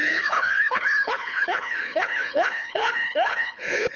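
A person laughing hard in a long run of short, repeated 'ha' pulses, about three a second.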